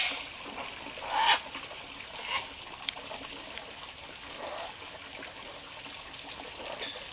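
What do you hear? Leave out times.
Water from a running hose trickling and splashing steadily into a birdbath where a blue-and-gold macaw is bathing.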